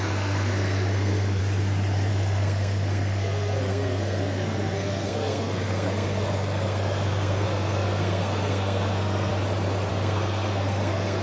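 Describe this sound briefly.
Truck-mounted borewell drilling rig running while it drills: a loud, steady drone with a deep hum and a noisy rush as rock dust is blown out of the hole.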